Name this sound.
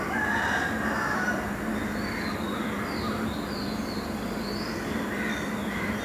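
rooster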